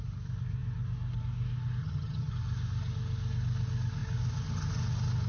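Diesel locomotive of an approaching goods train: a low, steady engine drone that grows gradually louder as it nears.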